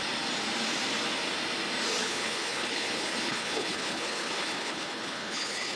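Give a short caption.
Zuse Hüller Hille NBH horizontal machining centre running.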